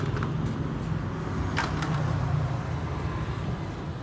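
Motorcycle engine idling steadily, with a single sharp click about two seconds in.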